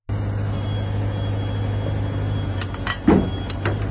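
Steady low hum of a concrete mixer truck's engine running. In the last second a metal bowl and scoop scrape and knock against a bucket of fresh concrete, with one louder dull thump.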